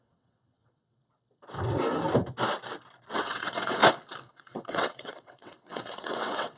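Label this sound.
deco mesh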